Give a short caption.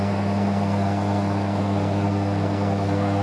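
Super Petrel LS light aircraft's engine and propeller running at takeoff power, heard inside the cockpit: a loud, steady drone.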